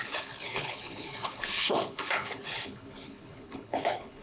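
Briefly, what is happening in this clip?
Bone folder drawn along the groove of a scoring board, scoring a crease into cardstock.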